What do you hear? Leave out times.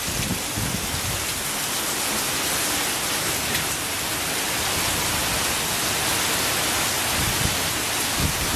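Heavy rain pouring steadily in a thunderstorm, with several low rumbles of thunder.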